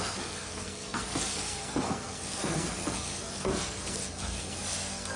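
A few light, separate knocks and clatters of containers and kitchen objects being handled, over a faint steady hum.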